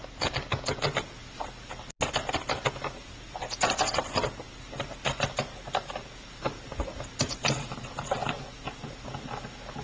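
Small plastic toy figurines clicking and tapping against a hard surface as they are moved by hand: irregular light clicks in quick clusters of a few at a time.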